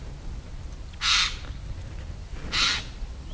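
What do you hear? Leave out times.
Harsh calls of a crow-family bird perched just overhead.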